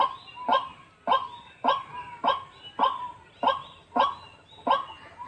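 White-breasted waterhen (dahuk) calling: a short, sharp call repeated evenly about twice a second.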